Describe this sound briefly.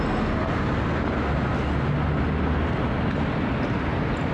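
Steady outdoor city ambience: a low traffic rumble under an even hiss.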